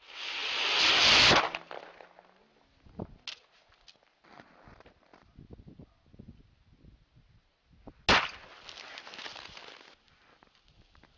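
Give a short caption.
Model rocket motors firing at launch.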